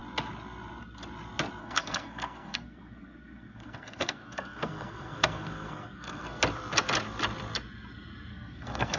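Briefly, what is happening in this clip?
Video cassette recorder mechanism clicking and clunking as a tape loads and starts to play: irregular sharp clicks over a faint low hum.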